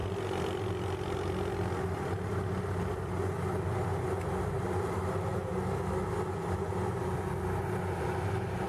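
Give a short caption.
Tracked excavator's diesel engine running steadily while it tows a stuck SUV out of a flooded mud pit, a loud, even drone with one strong held tone over a low hum.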